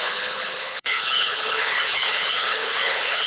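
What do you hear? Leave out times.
Handheld electric angle grinder cutting and grinding leaf spring steel with cut-off and grinding discs: a steady high motor whine over a gritty grinding rasp. The sound breaks off and resumes abruptly several times.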